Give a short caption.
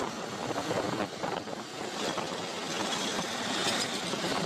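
Motorcycle tricycle under way, heard from inside its sidecar: the engine runs steadily under road and wind noise, with a dense, rough rattle throughout.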